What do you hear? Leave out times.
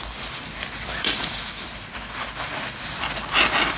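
Glossy nylon shell of a quilted down jacket rustling and crinkling in irregular bursts as a hand grips and folds it open, with a couple of sharper clicks.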